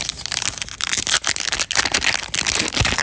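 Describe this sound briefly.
Foil NBA Hoops Premium Stock card pack being torn open and crinkled by hand.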